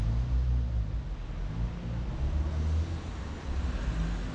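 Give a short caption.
City street traffic.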